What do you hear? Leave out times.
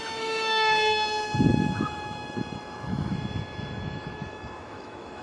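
Ultra micro RC foam jet's 8mm motor and direct-drive propeller whining steadily in flight.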